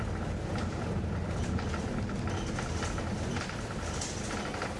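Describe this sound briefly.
A bus in motion, heard from inside the saloon: a steady low engine and road rumble with a faint whine, and scattered short rattles and clicks from the body.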